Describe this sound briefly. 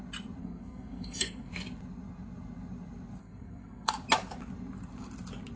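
A wooden spoon stirring sauce in a ceramic bowl, knocking and clicking against the bowl a few times.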